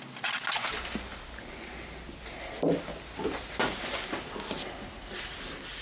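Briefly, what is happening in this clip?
Wooden clamps and plane parts knocking and clicking as they are handled.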